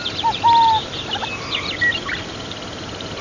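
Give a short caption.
Wild birds calling in open grassland: many short chirps and whistled calls, with two bursts of rapid trilling and a few lower calls now and then, over a faint steady background.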